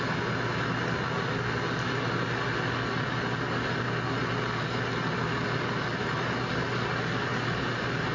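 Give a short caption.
Flame of a bead-making burner running with a steady, even rush and a constant low hum.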